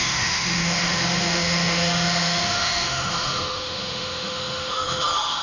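Angle grinder with a thin disc running at a steady high whine while grinding the steel teeth of a chainsaw chain, with a hissing grind. The grinding eases about three and a half seconds in and picks up again shortly before the end.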